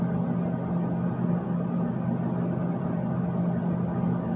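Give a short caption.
A steady machine hum indoors, holding one low droning tone with fainter overtones above it and no change in level throughout.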